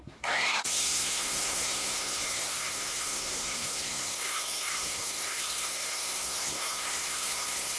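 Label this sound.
belt sander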